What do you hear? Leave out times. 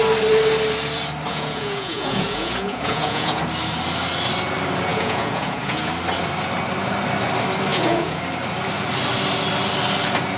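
W130 wheel loader's diesel engine running under load, heard from the cab, its engine speed dropping and picking back up several times as the machine works.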